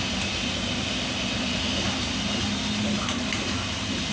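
Steady mechanical hum of a machine running in the room, with a low droning tone that comes and goes. A few light clicks of 3D-printed plastic parts being handled a little past three seconds in.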